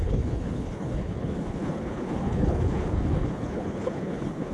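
Wind buffeting the microphone in uneven gusts, with surf on the shore behind it.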